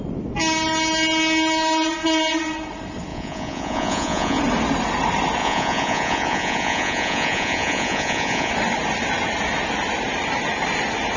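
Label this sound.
train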